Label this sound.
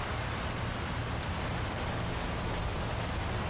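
wind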